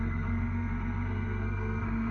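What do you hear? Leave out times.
Motorcycle engine running steadily at road speed, with wind rushing past the microphone.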